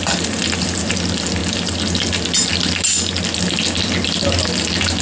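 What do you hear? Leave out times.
Mustard seeds and curry leaves sizzling and crackling in hot desi ghee in a steel kadhai, the tempering (tadka) being left to splutter.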